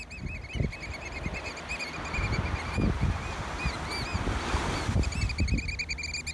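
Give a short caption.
American oystercatchers piping in their courtship display.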